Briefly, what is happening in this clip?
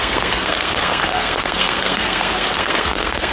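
Heavy rain falling, with many sharp drop hits close by over a steady wash of noise and a low rumble underneath.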